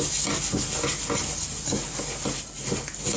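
Silver spoon stirring and scraping oat and buckwheat flakes mixed with honey and water in a small glass bowl: an irregular run of soft scrapes and light taps, about three a second.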